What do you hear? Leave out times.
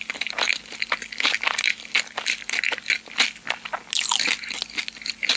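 Close-miked eating sounds of a chocolate-glazed donut with a crunchy topping.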